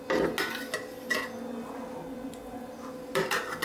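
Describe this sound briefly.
Slotted metal serving spoon clinking and scraping against a steel pot and a ceramic plate as biryani rice is served.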